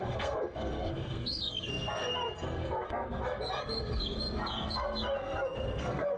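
Several dogs barking over and over, with high, falling cries heard several times.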